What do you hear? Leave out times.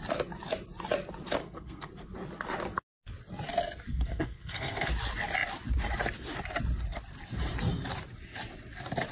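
Golden retrievers biting and chewing raw vegetables such as Napa cabbage and sweet potato: irregular wet crunches and bites, some much louder than others.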